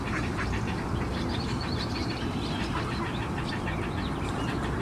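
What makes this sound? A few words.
ambience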